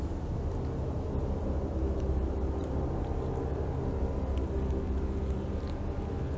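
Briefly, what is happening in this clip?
Steady low rumble.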